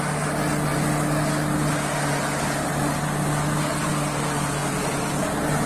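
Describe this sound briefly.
Boslead silage harvester running steadily: a constant engine note with a dense mechanical noise over it, at an even level throughout.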